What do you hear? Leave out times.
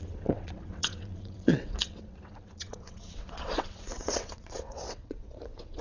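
A person biting and chewing: crunching into a raw king chilli and chewing mouthfuls of rice and mutton, with many sharp mouth clicks throughout.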